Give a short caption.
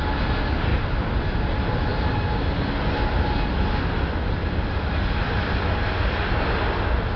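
Airbus A380's four jet engines at takeoff thrust as the airliner accelerates down the runway: a loud, steady jet noise with a deep rumble underneath and a faint high fan whine on top.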